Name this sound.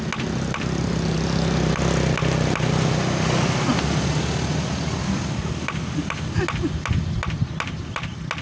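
hammer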